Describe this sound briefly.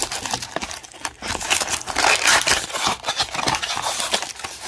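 Foil trading-card packs and a cardboard box crinkling, rustling and tearing as they are opened and handled.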